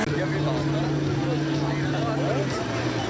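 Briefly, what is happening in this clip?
Engine of a stripped-down combine-harvester racer running as it drives over a dirt track. It holds steady pitches that jump up or down in a few sudden steps. Voices can be heard in the background.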